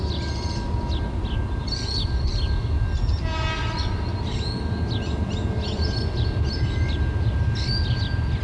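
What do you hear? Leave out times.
EL class diesel-electric locomotives running light engine, a low rumble that grows louder as they approach. Birds chirp throughout.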